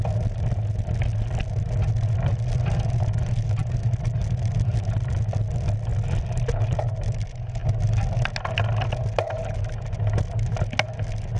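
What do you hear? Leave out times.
Cyclocross bike riding over a rough dirt and leaf-covered trail, heard through a handlebar-mounted camera: a steady, loud low rumble of the ride with frequent small rattles and clicks from the bike and ground.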